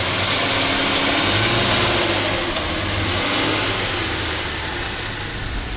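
Honda Passport's 3.5-litre V6 running under light throttle as the SUV crawls over rocks. The engine note rises a little about a second in, then eases off.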